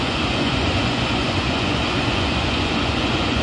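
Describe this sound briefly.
Steady rushing of a small waterfall cascading into a rocky stream, an even, unbroken noise.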